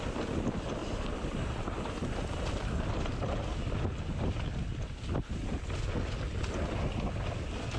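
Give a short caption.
Wind buffeting the microphone of a camera on a mountain bike descending a dirt singletrack at speed, a steady rumble, with tyre noise on the loose dirt and frequent small knocks and rattles as the bike runs over bumps.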